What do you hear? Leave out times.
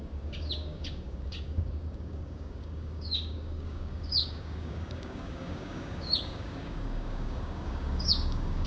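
Sparrows chirping: short, quickly falling chirps at irregular intervals over a steady low rumble.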